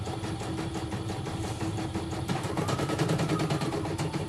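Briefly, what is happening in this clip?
CNY E900 computerized embroidery machine stitching a design, running with a fast, steady mechanical rhythm on a test run after being repaired from a completely dead fault.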